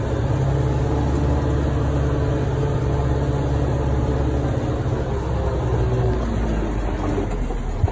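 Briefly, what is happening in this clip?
MTZ-1025 tractor's four-cylinder turbodiesel running steadily under load, heard from inside the cab while it pulls a disc harrow through the soil.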